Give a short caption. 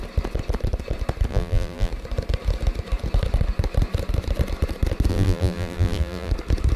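Fingertips tapping rapidly on a cardboard retail box held close to the microphone: a dense, unbroken run of soft taps, each with a low thud.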